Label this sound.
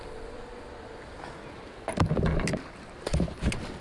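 fishing reel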